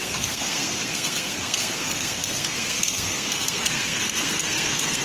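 Steady rush of ocean surf breaking against the concrete tetrapod breakwater.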